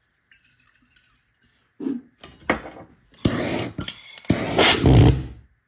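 Methanol-fuelled jam jar pulse jet lit with a torch, firing in a few uneven bursts rather than running steadily, the longest and loudest about four and a half seconds in, then one last short pop near the end: a finicky jar that fires briefly but won't sustain.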